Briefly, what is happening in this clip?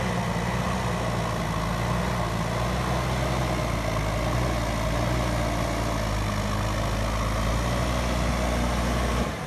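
JCB backhoe loader's diesel engine running under load as the machine drives over soil and works its front loader bucket.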